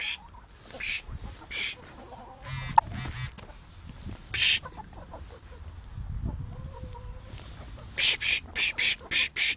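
A person making short, hissing "psh" calls to urge on a herding dog. They come singly at first, then in a quick run of about six near the end. Chickens cluck faintly underneath.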